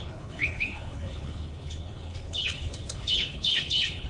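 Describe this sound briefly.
Budgerigars chirping.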